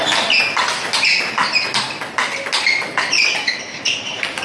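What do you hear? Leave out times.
Table tennis balls being hit in rallies.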